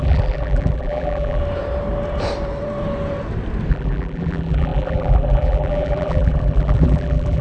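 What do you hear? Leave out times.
Electric bike's motor whining at one steady pitch under low wind rumble on the microphone.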